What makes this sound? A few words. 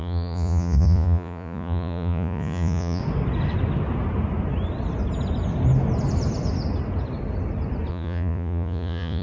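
songbird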